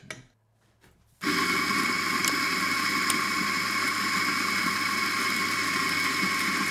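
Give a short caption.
Eureka Mignon Libra espresso grinder grinding coffee beans into the portafilter.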